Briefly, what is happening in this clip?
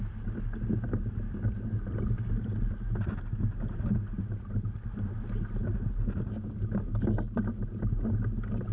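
Strong wind buffeting the microphone in a steady, gusting low rumble, over choppy water slapping at the kayak.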